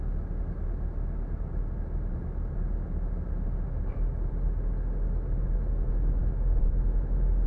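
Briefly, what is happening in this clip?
Car driving slowly, heard from inside the cabin: a steady low engine and road rumble from tyres rolling over packed snow.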